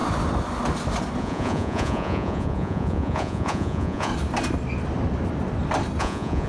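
Chinese-built Class S9 diesel multiple unit passing close by: a steady low rumble of the rolling train, with the wheels clacking over the rail joints, mostly in pairs of clicks.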